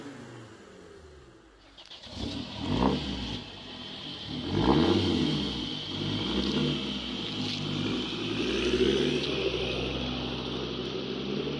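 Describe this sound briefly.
Volvo S60 D5 2.4-litre five-cylinder turbo diesel with a straight-pipe exhaust (no muffler, silencers or catalytic converter) being revved.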